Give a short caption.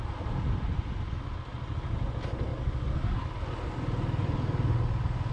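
Motorcycle running along a road at a steady pace: a continuous deep rumble with a faint steady whine above it.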